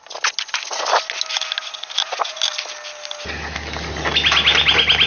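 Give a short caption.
Scattered light knocks and taps of things being set down and walked on over a timber deck.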